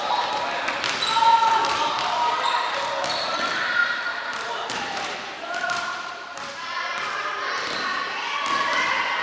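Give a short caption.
Futsal being played in a large sports hall: the ball is kicked and bounces on the wooden floor in repeated sharp knocks, and players call out to each other.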